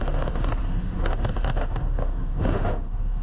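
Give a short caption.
Demolition derby car's engine running hard and revving up and down, heard from inside the stripped cabin, with many sharp bangs and knocks of the car being driven and hit.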